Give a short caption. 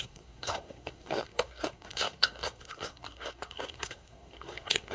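Close-miked chewing of crunchy food, with many irregular crisp crunches and wet mouth sounds as a person eats.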